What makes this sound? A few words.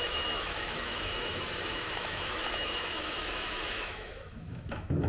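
hair dryer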